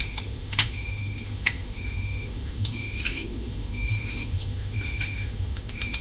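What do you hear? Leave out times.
Clicks and light knocks of plastic toy trucks being handled, turned over and set down, scattered irregularly, over a steady low hum and a faint high tone that pulses at a regular pace.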